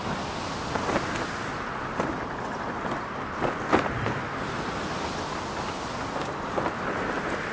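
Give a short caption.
Wind rushing in gusts, with a flag flapping and giving scattered sharp snaps.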